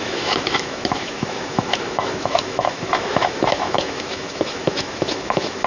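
Silicone spatula scraping and tapping grated onion out of a plastic container into a pot: faint, irregular small clicks and taps, several a second.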